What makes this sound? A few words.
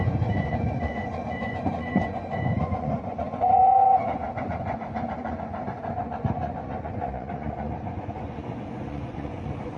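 steam train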